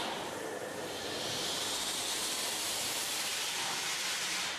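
Rushing hiss from the Pinchbeck beam pumping engine, building over a couple of seconds, holding, then dropping away sharply near the end.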